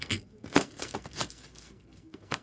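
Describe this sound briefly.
Foil-wrapped 2024 Bowman baseball card packs crinkling and rustling in irregular bursts as they are handled, pulled from an opened box and stacked, with some tearing of wrapper.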